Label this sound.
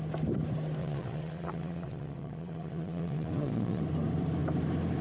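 boat engine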